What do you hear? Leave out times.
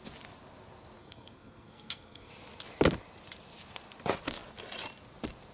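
Scattered rustles and light clicks of hands handling things near the microphone, with a faint steady high hum behind them.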